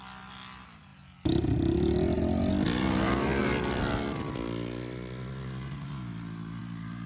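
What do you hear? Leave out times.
Sport ATV engines at full throttle, launching and racing away down a dirt drag strip, the pitch rising and dropping as they shift and the sound fading with distance. Four separate runs, each starting loud and dying away, with abrupt cuts between them.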